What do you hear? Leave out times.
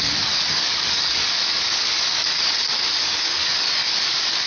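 Steady rain hissing down throughout.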